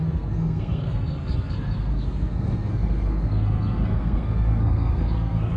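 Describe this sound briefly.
Rainy-day outdoor ambience.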